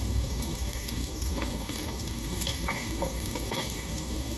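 Minced garlic sizzling gently in melting butter in a frying pan, with scattered small pops and crackles.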